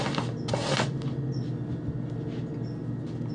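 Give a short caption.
Knife blade stroked back and forth across folded newspaper, stropping the freshly sharpened edge.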